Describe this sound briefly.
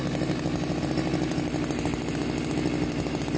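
The small two-stroke engine of a STIHL FR 3001 backpack brush cutter runs steadily at idle.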